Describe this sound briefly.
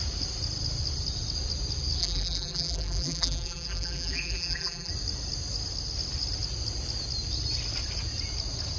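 Forest insects making a steady high-pitched drone, over a low rumble.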